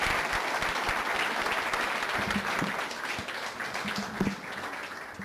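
Audience applauding, the clapping slowly dying down over the last couple of seconds.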